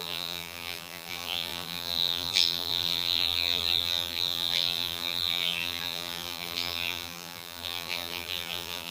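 Baby squirrel giving faint, high-pitched squeaks and chirps while it is fed milk from a paintbrush: a run of dense chattering through the middle, then separate short chirps near the end.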